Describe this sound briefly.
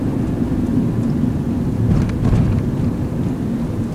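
Steady engine and road noise inside the cabin of a Nissan NV200 van on the move.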